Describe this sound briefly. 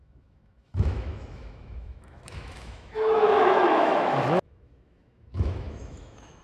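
Table tennis rallies: the ball ticking back and forth off bats and table, each point ending in a loud burst of shouting and cheering. The points are separated by sudden silent gaps.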